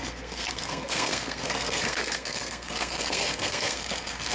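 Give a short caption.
Plastic inner bag of a cereal box crinkling and rustling as it is handled and opened, with scattered clicks and taps.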